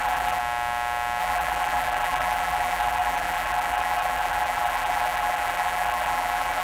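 Steady electrical hum, a stack of even high tones over a faint hiss.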